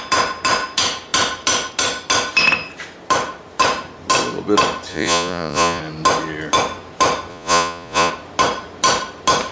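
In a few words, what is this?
hammer and anvil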